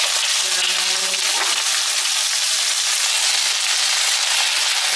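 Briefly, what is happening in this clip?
Cabbage and Chinese cabbage sizzling with a steady hiss in a hot pan as they are stir-fried with a wooden spatula.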